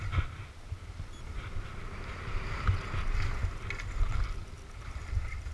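Skis swishing and scraping through snow in repeated turns, with wind rumbling on the microphone and a few sharp knocks.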